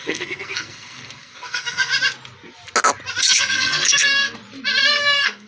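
Goats bleating, a few short wavering calls in the second half, with a sharp knock just before the first.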